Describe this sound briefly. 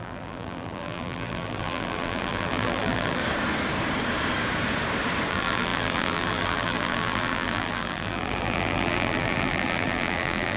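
A 300 series Shinkansen bullet train running past on a viaduct.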